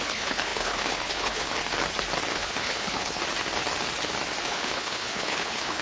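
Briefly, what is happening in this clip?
Steady rain falling on hard surfaces: a dense, even hiss throughout.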